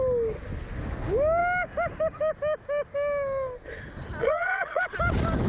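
Riders on a SlingShot reverse-bungee ride yelling long warbling 'whoa-oh-oh-oh' cries that rise, shake rapidly and fall away, over and over. Between the cries, gusts of wind rush over the microphone as the seat swings through the air.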